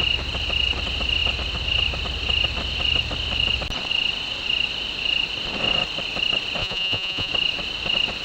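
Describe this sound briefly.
Night chorus of crickets.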